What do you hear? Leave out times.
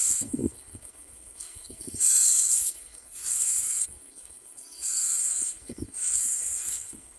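Bar-winged prinia nestlings begging.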